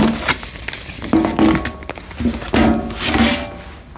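A paper envelope and a plastic-packaged head gasket rustling and crinkling in the hands as the gasket is taken out, in several short bursts of handling noise, loudest at the start and about three seconds in.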